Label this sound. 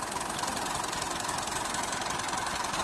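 tractor engine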